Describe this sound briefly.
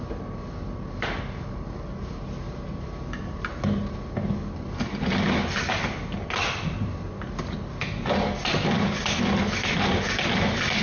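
A hand-pulled string food chopper is worked over and over, its blades whirring and clattering round the plastic bowl in quick rhythmic pulses as they chop the contents.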